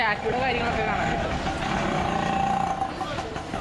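Busy street-market crowd noise: people talking over passing motor traffic and a steady low rumble. A steady held tone sounds through the middle.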